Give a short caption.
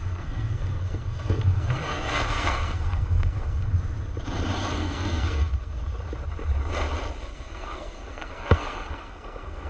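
Wind rumbling on the microphone of a camera carried on a selfie stick during a ski run.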